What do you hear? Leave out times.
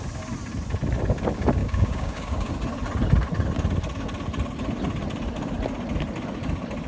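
Riding right behind the miniature-railway steam locomotive Tazmin: a steady, fast knocking from the engine and the wheels running over the track, with a few louder clunks.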